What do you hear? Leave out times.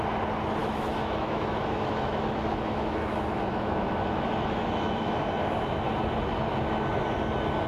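Steady mechanical hum holding a few faint fixed pitches over a low rumbling noise, with no change or sudden sounds.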